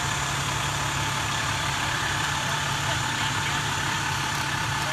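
Fire engine's diesel engine running at a steady low idle while the truck rolls slowly forward, a constant low hum.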